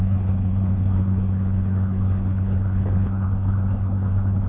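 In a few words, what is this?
car engine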